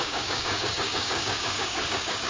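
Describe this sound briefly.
Rio Grande class K-36 narrow-gauge steam locomotive working hard upgrade, its exhaust beating steadily with a hiss of steam.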